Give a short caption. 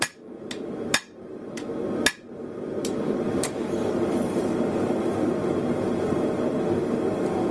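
Hand hammer striking hot steel on an anvil over a hardy cut-off tool.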